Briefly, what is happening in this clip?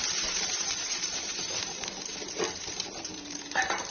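Cooking on a tawa griddle.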